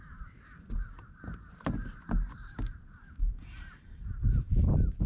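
A steady chorus of bird calls, many short calls overlapping, with a few sharp clicks and knocks as a wire ring crab net and its line are handled on a wooden deck, and a louder low rumble near the end.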